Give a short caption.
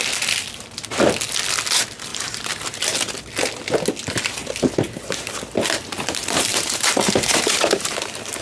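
Foil trading-card pack wrappers crinkling and rustling as packs and cards are handled, with many quick, irregular sharp clicks.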